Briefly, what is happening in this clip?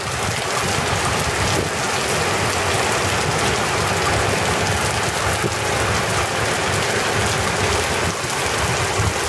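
Heavy downpour on a flooded street: a steady, loud rain hiss, with a fluctuating low rumble underneath.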